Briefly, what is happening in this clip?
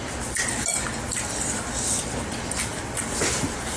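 Spoons clinking against soup bowls in scattered light taps during a meal.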